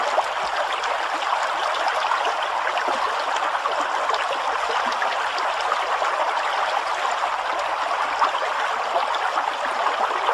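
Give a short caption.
Spring-fed stream running and splashing over rocks: a steady, even rush of flowing water.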